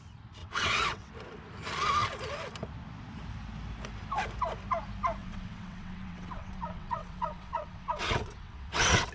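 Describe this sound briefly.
Redcat Gen8 RC rock crawler working over rocks: its electric motor and geared drivetrain whining in short, irregular bursts as it is throttled on and off, with tyres and chassis scraping and knocking against stone.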